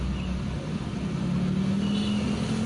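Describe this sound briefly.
Car engine and road noise heard from inside the cabin while driving.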